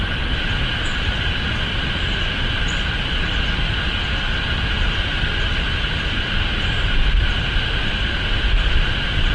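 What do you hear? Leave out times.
Outdoor ambience: a steady, high-pitched insect drone.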